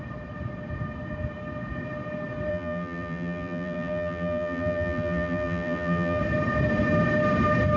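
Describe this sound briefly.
Freight train passing, its locomotive giving a steady whine of several evenly spaced tones over rolling wheel noise.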